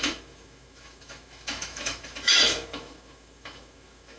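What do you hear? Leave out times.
Metal parts and a hand tool clinking and rattling on bandsaw hardware in irregular bursts of sharp clicks.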